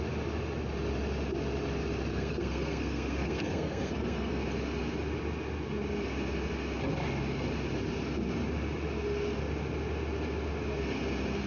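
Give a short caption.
Sany SY365H crawler excavator's diesel engine running steadily as the machine swings and lowers its boom. A few sharp knocks come through.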